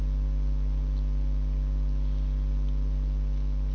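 Steady low electrical mains hum on the recording, with no other sound standing out.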